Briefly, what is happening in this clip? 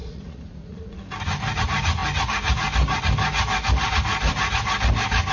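Coconut flesh grated on a metal hand grater: fast, repeated scraping strokes.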